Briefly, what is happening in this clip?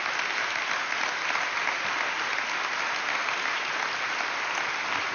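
A large church congregation applauding steadily.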